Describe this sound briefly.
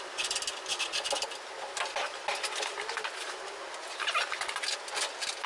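Irregular light clicks and knocks, some in quick clusters, as an engine hanging from an engine crane on lifting chains is shifted and worked into place by hand.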